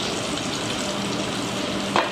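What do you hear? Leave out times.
Battered catfish pieces deep-frying in a pot of hot oil, a steady crackling sizzle.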